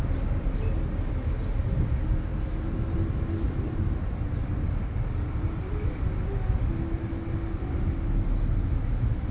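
Wind rumbling steadily on the microphone of a camera worn by a rider on a moving Inmotion V12HT electric unicycle, with a faint hum that comes and goes.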